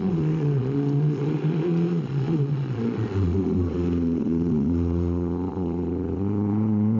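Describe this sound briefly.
Renault Clio Sport rally car's engine revving hard under full acceleration. The pitch climbs, falls back and climbs again several times as it shifts gears and lifts off for corners.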